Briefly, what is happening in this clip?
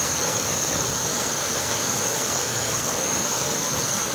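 Waterfall pouring down a rock face and splashing into a pool: a steady, even rush of water.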